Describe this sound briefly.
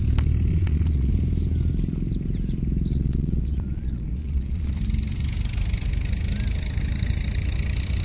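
Outdoor field ambience.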